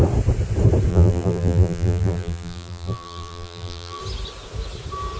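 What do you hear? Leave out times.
Wind buffeting the microphone in gusts.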